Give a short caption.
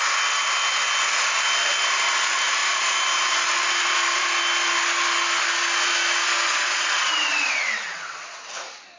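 Star-Light ASBC-2040WR cordless stick vacuum running steadily in its low power mode, a steady motor whine.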